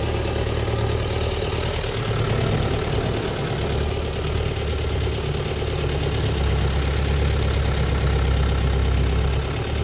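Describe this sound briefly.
Tractor's diesel engine running steadily.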